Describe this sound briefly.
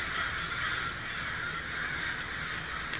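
Steady background hiss.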